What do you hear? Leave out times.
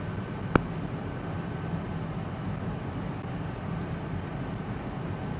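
A steady low hum in a small room.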